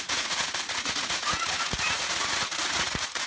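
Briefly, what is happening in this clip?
Ground fountain firework spraying sparks: a steady rushing hiss, dense with fast crackling and a few sharper pops scattered through it.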